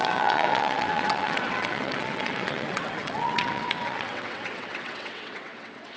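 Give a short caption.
Audience applauding with shouted cheers.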